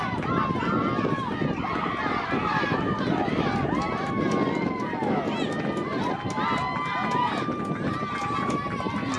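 Many voices of football spectators and sideline players yelling and cheering over one another while a play runs, with several long held shouts.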